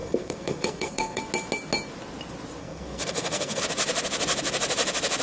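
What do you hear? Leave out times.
A sieve sifting flour and cocoa powder into a stainless steel mixing bowl. It goes as a run of quick taps.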